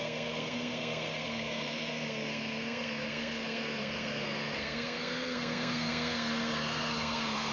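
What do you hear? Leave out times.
John Deere super/pro stock pulling tractor's turbocharged diesel engine at full power pulling the sled.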